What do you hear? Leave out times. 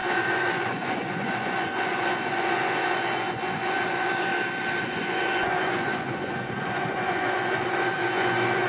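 Fire engine's engine and water pump running at a steady drone with a few steady tones, and water hissing from a hose line.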